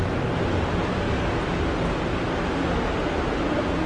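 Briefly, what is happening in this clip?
Steady background hiss with a low hum underneath: the recording's noise floor, with no other distinct sound.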